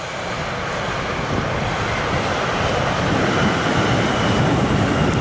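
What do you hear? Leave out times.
Bombardier Talent 2 electric multiple unit passing.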